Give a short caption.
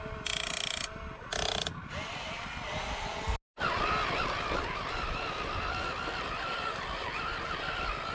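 Small electric motor and gearbox of a radio-controlled construction model whining steadily, the pitch wavering slightly.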